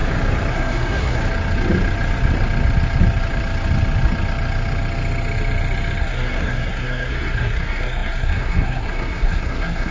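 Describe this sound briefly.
Well-drilling rig's engine running steadily, a constant mechanical drone with a few held tones over it.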